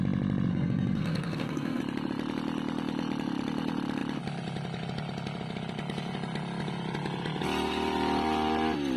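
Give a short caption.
Backpack petrol brush cutter fitted with a metal blade, running at high speed just after being started.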